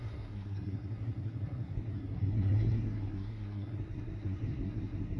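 A vehicle engine running steadily with a low hum, swelling briefly about two and a half seconds in.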